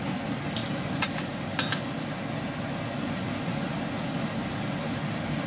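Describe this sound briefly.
Corn kernels frying in a pan over a steady low hum, with metal tongs clicking and scraping against the pan every so often.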